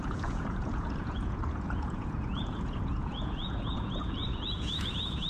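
Steady low wind rumble on the microphone. From about halfway in, a songbird gives a rapid trill of short rising chirps, several a second.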